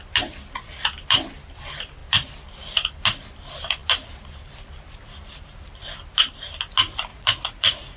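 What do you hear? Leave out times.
A rubber brayer rolling black acrylic paint across a gel printing plate.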